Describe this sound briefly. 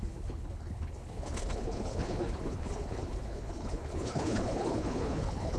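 Sea waves washing against the rocks, with wind buffeting the microphone in a low rumble.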